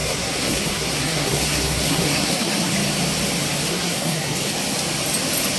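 Steady road traffic noise from a busy highway: a vehicle's low engine rumble swells about half a second in and eases off, over an even hiss of tyres and rain.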